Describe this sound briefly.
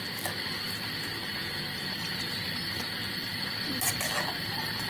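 Broth simmering in a wok with a steady hiss, and a few sharp clicks of a metal ladle against the wok as noodles are stirred.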